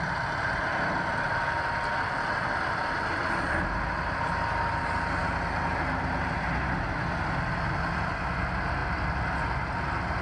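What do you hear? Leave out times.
Heavy diesel engine running steadily: a constant low drone with a faint steady whine above it.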